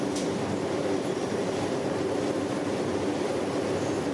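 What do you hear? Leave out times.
Braised egg production line running: the steady noise of its conveyor and machinery, with a low hum that swells and fades and a few faint ticks.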